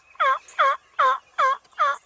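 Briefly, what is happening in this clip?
Turkey yelps.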